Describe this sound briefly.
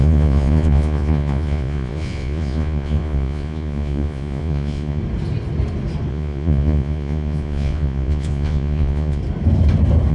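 A commuter train running at speed, heard from inside the carriage: a steady low rumble of wheels on rail with faint clicks.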